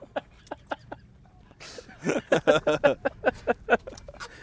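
Men laughing: bursts of short, rhythmic ha-ha pulses, loudest in a run about two seconds in, then picking up again near the end.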